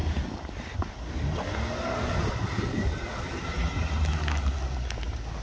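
Volvo XC90 SUV's engine running under load as it drives on snow, its pitch rising and falling in the middle.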